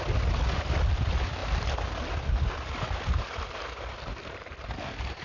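Wind buffeting the microphone: a low rumble in uneven gusts over a steady hiss, easing off near the end.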